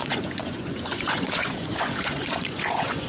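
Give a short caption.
Bare feet splashing and squelching through ankle-deep water and mud, an uneven run of wet steps.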